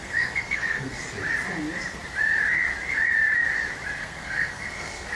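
Barnacle geese calling: many short, high calls overlapping, one after another, as from a flock.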